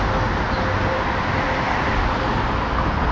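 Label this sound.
traffic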